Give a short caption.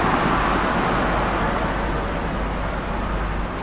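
Steady rushing hum inside a KTM ETS electric train carriage standing at the platform, from its ventilation and onboard equipment running, with a few faint ticks.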